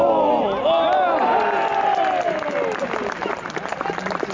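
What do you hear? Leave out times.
Small football crowd and players shouting and cheering as a goal goes in.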